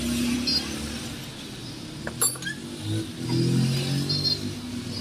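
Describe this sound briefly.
Metal-on-metal clinks and scraping from a car's front shock absorber being worked in a steel bench vise, its rod turned with a cranked bar.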